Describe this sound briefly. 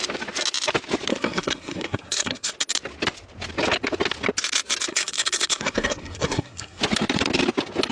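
MIG welder tack-welding sheet steel.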